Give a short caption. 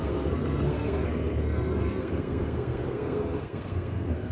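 Motorcycle ride heard from the pillion seat.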